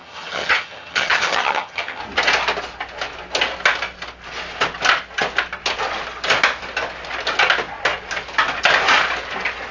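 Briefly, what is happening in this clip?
Stiga rod hockey game in play: plastic rods sliding and spinning, the players and puck clacking against each other and the boards in irregular bursts of clicks, with a couple of quieter stretches.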